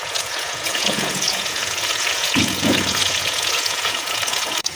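Potato fries freshly added to hot ghee in a karahi, deep-frying with a steady sizzle and crackling bubbles. The sizzle drops a little quieter near the end.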